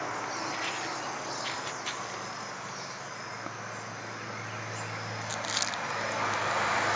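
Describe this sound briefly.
Insects chirping as a steady high-pitched drone, with a few short sharp crackles.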